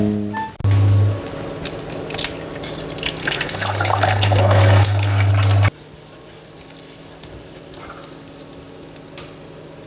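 Food frying in a pan, with a crackling sizzle full of sharp pops that cuts off suddenly about six seconds in. After that only faint clicks are heard, like chopsticks against the pan and plate.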